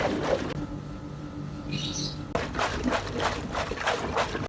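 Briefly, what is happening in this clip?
Water from a garden hose spraying and splashing around the hose's connection on a large rubber water-balloon toy as it fills.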